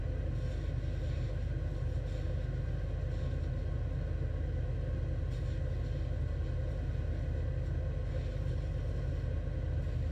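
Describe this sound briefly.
Stationary edge belt sander running with a steady low drone, with light scratching as small wooden tiles are held against the moving abrasive belt.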